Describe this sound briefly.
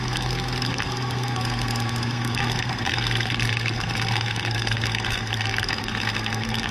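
Motor scooter's engine running steadily at cruising speed, a fairly even hum. Wind and road rush over it swells and fades several times.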